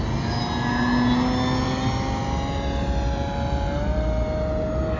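Electric motor and propeller of a 55-inch OMP Super Decathlon RC model airplane whining in flight. The pitch holds steady, rises a little about four seconds in, then falls away sharply at the end.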